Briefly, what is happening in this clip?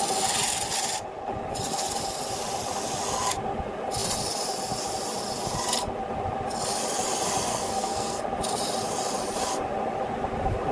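Turning chisel cutting into a spinning wooden vase on a wood lathe.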